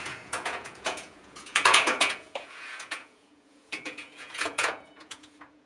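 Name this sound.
clothes dryer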